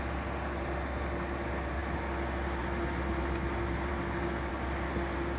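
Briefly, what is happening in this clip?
Motor vehicle engine and road noise heard from inside the cab.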